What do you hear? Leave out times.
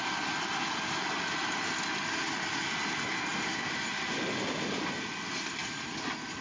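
John Deere 6250R tractor's six-cylinder diesel running steadily under load, pulling a Case IH LB436 HD large square baler that is picking up and baling straw.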